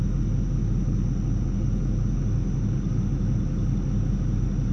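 A steady, unbroken low rumble, with faint steady high tones above it.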